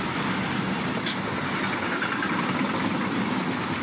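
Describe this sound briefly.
A train passing close by on the main line: a steady, loud rolling noise of wheels on rail.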